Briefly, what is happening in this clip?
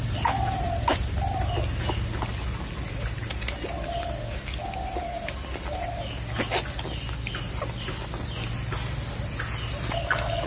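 Newborn piglets giving faint short squeaks, several single calls spread through, with a few soft clicks of movement in the straw bedding.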